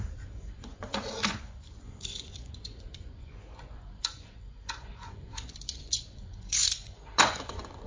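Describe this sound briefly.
A car radio head unit's sheet-metal casing and bracket being handled on a desk, with scattered clicks, scrapes and clatters.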